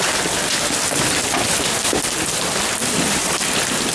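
Steady rain, with many sharp single drops striking an umbrella close overhead.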